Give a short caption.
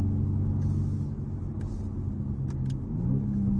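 Car engine heard from inside the car while lapping a circuit.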